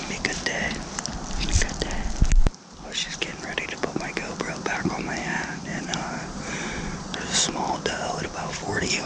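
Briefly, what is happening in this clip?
Close handling noise of a GoPro camera being strapped into place: rustling, scraping and small clicks against the microphone.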